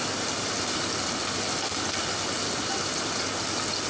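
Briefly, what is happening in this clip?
Shrimp sizzling steadily in hot oil in a stainless steel sauté pan, with a few sharp clicks of metal tongs against the pan as the pieces are turned.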